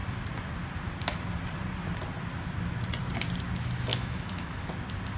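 A squeegee pushed across plastic protective film on a phone screen: scattered small crackles and clicks of the film and its backing sheet, a few sharper ones in the middle, over a steady low hum.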